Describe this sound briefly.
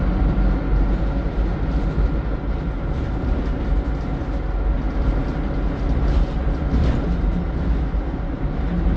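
Interior of a Scania single-decker bus on the move: the rear-mounted diesel engine running with a deep, steady rumble, the engine note shifting a few times, over road noise and light rattles from the cabin.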